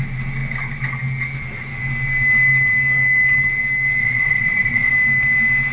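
Boat engine running steadily, a constant low hum, with a steady high-pitched whine that grows louder about one and a half seconds in.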